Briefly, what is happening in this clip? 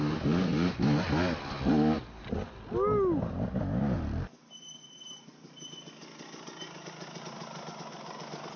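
Two-stroke enduro motorcycle engine revving hard on a tight trail climb, its pitch rising and falling with the throttle.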